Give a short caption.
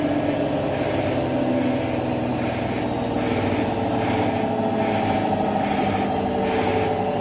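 Hotpoint HF8B593 washing machine winding down from its final 1500 rpm spin: the motor's whine falls steadily in pitch.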